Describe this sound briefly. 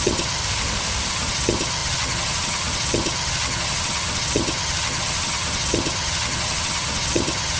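Curry boiling in an iron kadai.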